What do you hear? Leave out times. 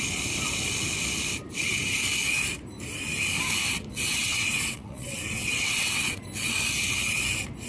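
Micro RC car's tiny electric motor and gearbox whining in short bursts of throttle, starting and stopping many times as the car nudges against and over a chopstick obstacle.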